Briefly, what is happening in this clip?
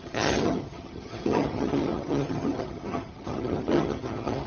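Inflated latex balloons rubbing against one another and against hands as a balloon cluster is pushed and adjusted, in irregular strokes with several louder ones.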